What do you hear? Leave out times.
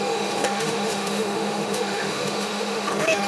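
Steady machine hum with a constant whine, unchanging throughout.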